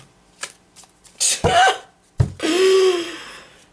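A tarot deck handled and shuffled by hand: a few soft card clicks, then two sharp taps about a second apart. Each tap is followed by a woman's wordless vocal sound, and the second sound is a long, drawn-out sigh.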